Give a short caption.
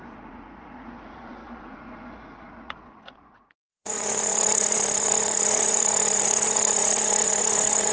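A couple of small clicks in a quiet room.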